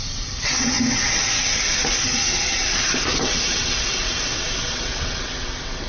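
Air hissing back into an evacuated vacuum chamber as the vacuum is released: a sudden hiss starts under a second in and slowly fades as the pressure evens out. There are faint knocks about three seconds in.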